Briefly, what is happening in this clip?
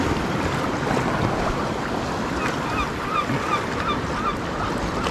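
Sea water lapping and splashing around a kayak and its paddle, with wind on the microphone.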